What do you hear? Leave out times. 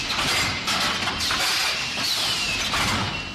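Automatic hot-forging machine for railway screw spikes running under steady machinery noise.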